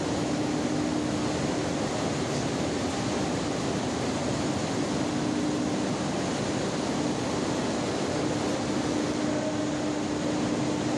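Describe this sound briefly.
The machinery of a running sesame cleaning plant: a loud, steady noise of cleaners and separators at work, with a steady hum that fades in and out.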